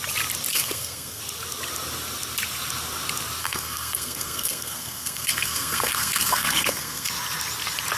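Feet and hands working in wet mud and shallow water: irregular squelches, smacks and small sloshes, busiest about five to seven seconds in.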